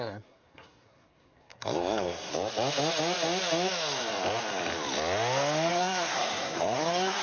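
Gas chainsaw starting up suddenly about one and a half seconds in, then revved up and down over and over, about once a second, as it is run into leafy bushes to cut them down.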